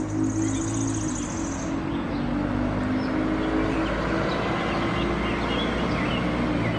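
Street traffic: a city bus's engine running steadily as it drives past, with birds chirping in the background.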